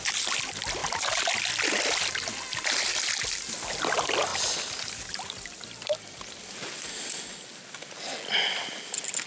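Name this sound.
splashing fish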